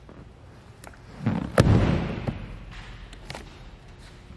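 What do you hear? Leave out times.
Hinged bench seat lid with under-seat plastic storage being handled.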